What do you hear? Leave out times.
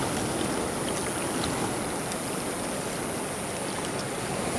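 Steady rushing wash of surf and seawater over a rocky lava shoreline.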